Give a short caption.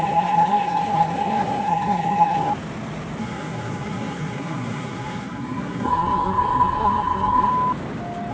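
Fire dispatch two-tone sequential paging tones heard over a radio scanner.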